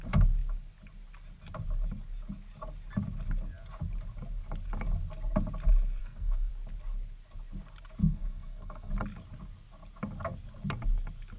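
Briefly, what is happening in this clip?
Small fishing boat on the water: irregular low thuds and knocks, like water slapping the hull, over an uneven low rumble.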